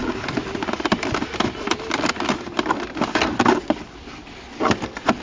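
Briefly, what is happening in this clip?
Plastic shift-boot trim frame being pressed into a VW New Beetle's centre console, with scattered small plastic clicks and leather rustling.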